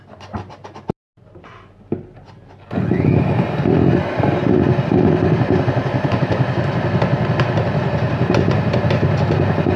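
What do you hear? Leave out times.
Electric hand mixer beating flour into cake batter, its motor running steadily with the beaters churning through the batter in the bowl.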